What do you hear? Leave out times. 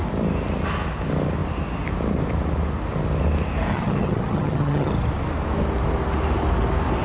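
A six-month-old Maine Coon kitten purring steadily as it is licked and groomed.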